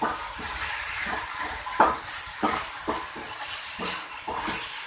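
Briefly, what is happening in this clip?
Curry sizzling in a kadai while a wooden spatula stirs it, knocking and scraping against the pan many times.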